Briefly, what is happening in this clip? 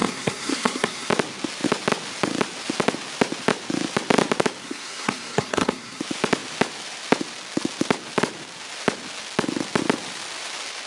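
Aerial fireworks bursting overhead: a rapid, irregular string of sharp bangs and crackles over a steady hiss.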